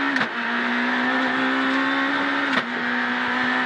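Renault Clio R3 rally car's naturally aspirated 2.0-litre four-cylinder engine, heard inside the cabin, held at high revs at full throttle. The steady engine note is briefly interrupted twice, about half a second in and near three seconds in.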